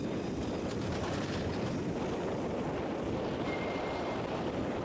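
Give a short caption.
Articulated STAS tram passing close on street track.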